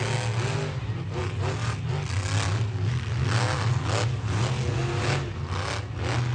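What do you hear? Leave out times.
Monster truck engine revving hard again and again, rising and falling in pitch, with many sharp cracks along the way.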